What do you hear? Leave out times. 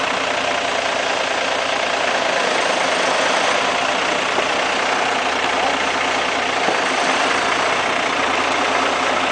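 Mercedes-Benz Unimog's diesel engine running steadily at low speed while the truck creeps slowly.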